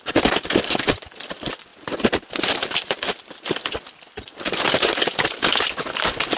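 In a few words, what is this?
cardboard box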